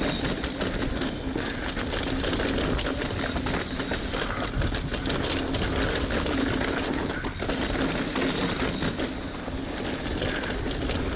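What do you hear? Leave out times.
Mountain bike descending a rocky, dusty trail at speed: a continuous rumble and rattle of tyres on dirt and loose rock and of the bike's frame and chain, with heavy wind noise on the microphone. The noise drops out briefly a few times.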